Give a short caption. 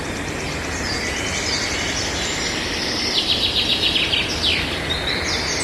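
Birds singing over steady background noise.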